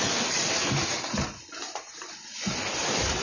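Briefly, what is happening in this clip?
Foil balloons being hit over and over by the blades of a spinning ceiling fan.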